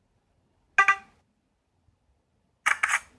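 Smartphone camera app sounds from the phone's small speaker: a short tone about half a second in, then a click-like shutter sound about two and a half seconds in.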